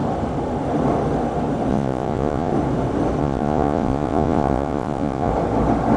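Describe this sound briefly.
Taoyuan Airport MRT express train running through a tunnel, heard from inside the driver's cab.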